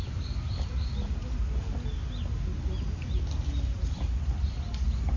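Small birds chirping in short, high calls scattered through a steady low background rumble.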